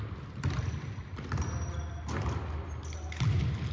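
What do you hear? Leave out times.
Basketball bouncing on a hardwood gym floor during play.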